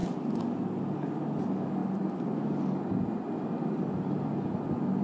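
Steady low background hum and noise, with one sharp click just after the start.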